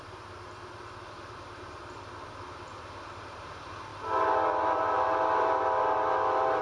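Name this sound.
train horn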